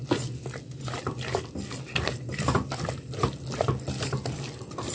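Silicone spatula stirring and scraping a thick semolina, sugar and khoya halwa mixture around a metal pot, an irregular run of soft scrapes and squishes.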